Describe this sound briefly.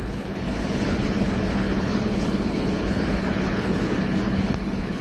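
Steady road noise inside a moving car's cabin: engine hum and tyre rumble at speed.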